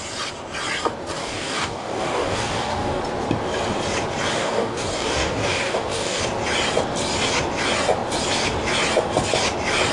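Small hand plane cutting a 45-degree chamfer along a wooden edge. The blade shaves the wood in quick repeated strokes, about two a second.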